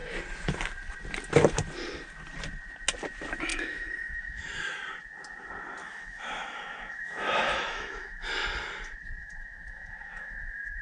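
A person breathing heavily in and out, about once a second through the middle stretch, with sharp knocks and scrapes of feet or hands on rock in the first two seconds. A steady, thin high-pitched whine sits under it all.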